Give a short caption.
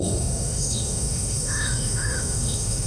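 Insects keep up a steady high-pitched drone over faint regular ticking, with scattered short bird calls.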